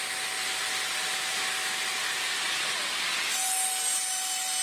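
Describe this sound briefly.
Industrial log-sawing machinery running and cutting through logs.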